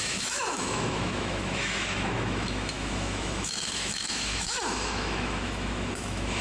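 Pneumatic impact wrench run in three short bursts, spinning lug nuts off a car wheel, with a falling whine as the tool winds down after a burst.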